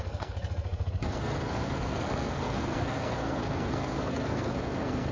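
ATV engine idling with an even low putter, then, about a second in, running steadily as the quad rides along a dirt track, with a steady rush of wind noise over it.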